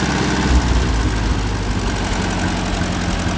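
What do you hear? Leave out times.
International Harvester 350 Utility tractor engine running steadily.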